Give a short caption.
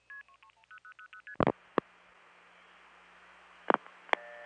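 1970s analog long-distance telephone line audio.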